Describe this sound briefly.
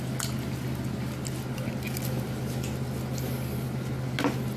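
Steady low hum with a few short clicks and knocks as food and a cardboard pizza box are handled.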